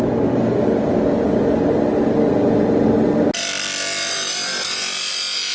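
Surface grinder working a steel knife blank: a steady low grinding noise, then, after a cut about three and a half seconds in, a high steady whine as a narrow wheel grinds the fuller groove into the blade.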